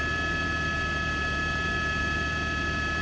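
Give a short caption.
Steady helicopter cabin noise: a low rumble with several constant high whining tones on top, unchanging throughout.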